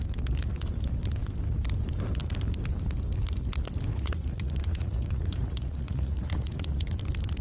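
Wood fire burning, with frequent sharp crackles and pops over a steady low rumble.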